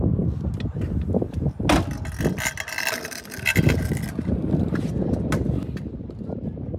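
Stunt scooter's wheels rolling over asphalt: a steady low rumble, with a couple of sharp knocks about two and four seconds in.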